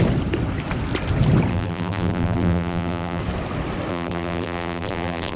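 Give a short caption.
Steady rush of flowing stream water.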